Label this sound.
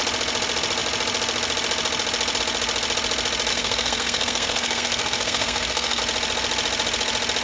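embroidery machine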